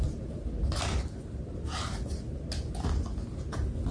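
Small cardboard product box being opened and handled: scattered taps, clicks and short rustles, the sharpest a click about half a second in.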